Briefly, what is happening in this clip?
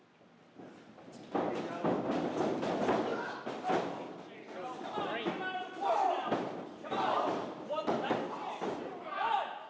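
Thuds and slams of wrestlers' bodies hitting a wrestling ring's mat.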